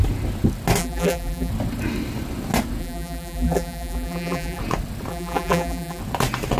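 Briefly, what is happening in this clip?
Paper and card being handled while sheets are glued together: scattered light taps and clicks.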